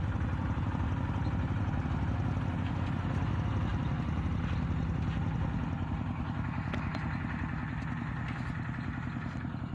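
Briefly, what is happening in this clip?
Kubota RT-120 Plus single-cylinder diesel engine of a two-wheel farm tractor running steadily under way, heard from on the moving tractor.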